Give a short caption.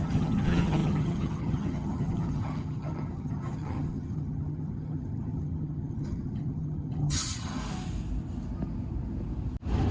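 Cabin noise of a 2011-model city bus under way: a steady low rumble of engine and drivetrain, from an engine the owner calls rather bad and somewhat noisy.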